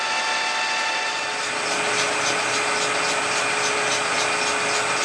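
Metal-working lathe running, its spindle turning steadily with a small brass washer superglued to the chuck face. It is a steady machine hum with a whine whose pitch shifts lower about one and a half seconds in.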